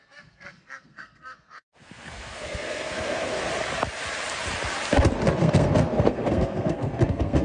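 A white domestic duck calling in quick repeated notes, about four a second, for the first two seconds. Then the steady hiss of heavy rain in a downpour, with loud low rumbling joining about five seconds in.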